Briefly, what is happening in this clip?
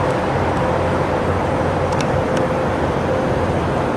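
Steady low rumbling noise of a refinery flaring off gas in a power outage, heard across a neighbourhood.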